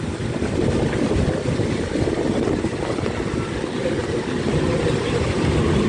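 Wind buffeting the camera's microphone in a typhoon downpour: a steady, fluttering low rumble, with a fainter hiss of rain over it.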